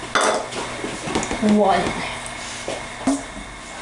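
Kitchenware clinking: one sharp, ringing clink of a dish or measuring cup knocked against a hard surface about a third of a second in, then a fainter knock a little past three seconds.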